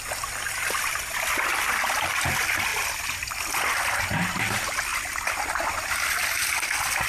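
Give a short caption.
Shallow muddy pond water splashing and sloshing as people wade through it and scoop with plastic baskets.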